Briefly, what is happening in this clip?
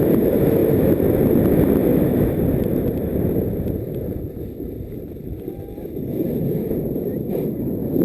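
Wind rushing over a moving camera's microphone and snow sliding under a snowboard during a fast downhill run.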